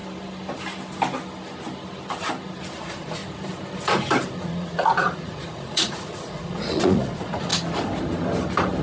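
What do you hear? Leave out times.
Irregular knocks and clacks of plastic jugs and cups being picked up, set down and handled on a workbench while epoxy resin and hardener are readied, over a low steady hum.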